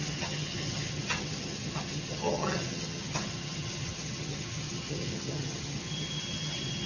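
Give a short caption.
Model freight train rolling along layout track: a steady hiss with a few faint irregular clicks from the wheels.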